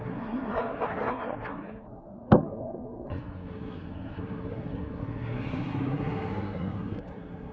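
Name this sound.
gunfire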